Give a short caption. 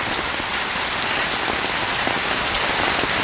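Steady rain falling, with faint scattered drops ticking close by.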